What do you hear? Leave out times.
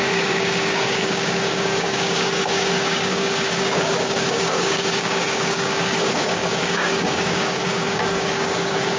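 Beef strips, later joined by chopped onion, sizzling in oil in a nonstick frying pan, with a spatula stirring and scraping against the pan in frequent clicks and knocks.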